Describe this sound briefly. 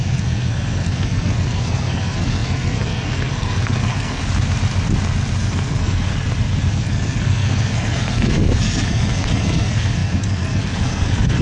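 GE C-26 diesel locomotives of an approaching empty freight train: a low engine rumble that grows louder.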